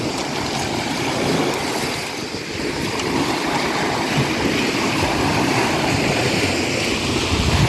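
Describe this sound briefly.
Small waves breaking and washing over a pebble beach, rising and falling in swells, with wind buffeting the microphone.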